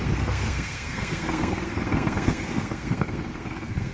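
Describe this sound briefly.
Longtail boat's engine running with a steady low hum.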